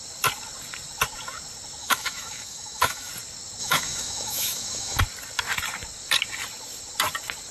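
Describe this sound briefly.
Insects, crickets by their tag, chirring steadily in a high buzz.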